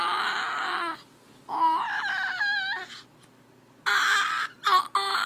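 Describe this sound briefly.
Baby cooing and babbling: three long vocal stretches with a wavering, gliding pitch, separated by a few short squeaks.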